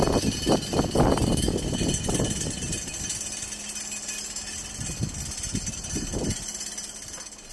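Irregular gusts of wind rumbling on the microphone outdoors, over a steady low mechanical hum; the gusts ease off about three seconds in and return briefly around five to six seconds.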